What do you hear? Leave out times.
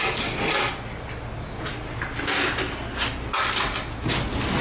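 Cardboard appliance boxes being handled and shifted: irregular scrapes, rustles and knocks.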